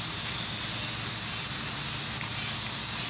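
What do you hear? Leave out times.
A faint, steady, high-pitched chorus of crickets.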